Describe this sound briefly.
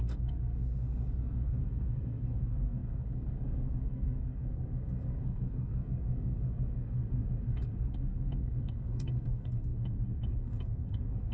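A car driving, heard from inside the cabin: steady engine and road rumble.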